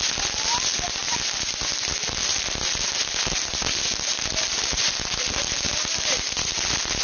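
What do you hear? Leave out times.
Fireworks going off: dense, continuous crackling and popping, with many small cracks overlapping over a steady hiss.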